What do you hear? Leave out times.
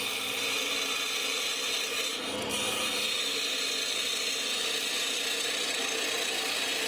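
Turning tool cutting into a spinning blank of dense green arbutus on a wood lathe, a steady scraping hiss of steel on wood over the lathe's hum.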